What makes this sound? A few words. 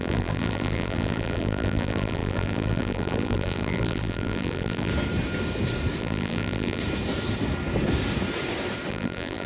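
freight train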